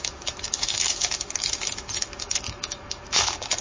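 Wrapper of a 2008 Select NRL trading card pack crackling and tearing in a quick run of small clicks as it is pulled open by hand, with one sharper crack near the end.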